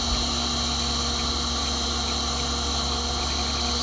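Goblin RC helicopter's motor and rotor running steadily on the ground, a constant hum with a high whine that starts at the very beginning and holds level.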